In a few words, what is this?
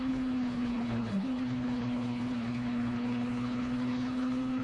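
race car engine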